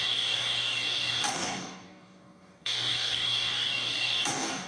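SawStop table saw running at full speed with a steady high whine, then a sharp bang as the brake cartridge fires into the blade on contact with skin, and the sound falls away as the blade stops. The same brake firing is heard twice.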